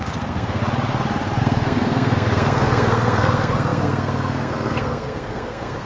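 A motor vehicle's engine passing by: it grows louder, peaks in the middle, and fades away about four and a half seconds in.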